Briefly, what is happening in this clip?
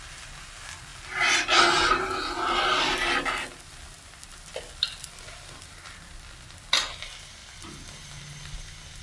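Flatbread dough cooking on a hot iron tawa: several separate bursts of sizzling and rubbing as the bread is handled on the griddle, with quiet stretches between.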